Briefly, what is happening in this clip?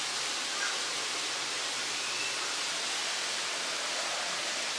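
Waterfall with water falling and splashing in a steady, even rush.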